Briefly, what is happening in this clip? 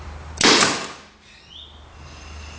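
A pneumatic brad nailer fires a nail into a plywood panel edge.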